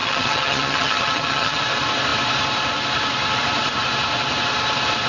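Clausing metal lathe running with its chuck spinning: a steady machine hum with several held higher tones over it.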